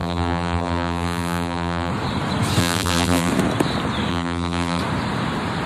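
Steady outdoor background noise, with a few short, sharp clicks about two and a half and three and a half seconds in.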